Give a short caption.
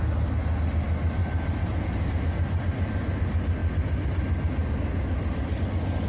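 Freight train rolling past with wheels clattering.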